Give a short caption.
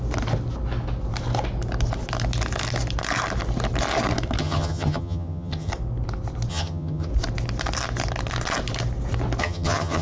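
Topps Allen & Ginter trading-card pack wrappers crinkling and tearing, with cards being handled and stacked, in irregular bursts.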